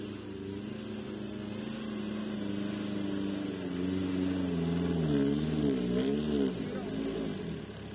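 Loaded diesel dump truck's engine labouring as the truck crawls through deep ruts and mud. Its note sags slowly, then surges up and down several times in quick succession about four and a half seconds in.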